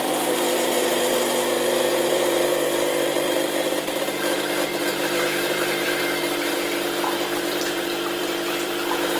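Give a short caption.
Philips Senseo coffee maker's pump running through a two-cup brew cycle: a steady hum over the splashing trickle of water pouring from the spout into a glass.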